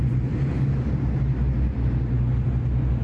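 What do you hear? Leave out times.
An engine running steadily with an even low hum, without revving.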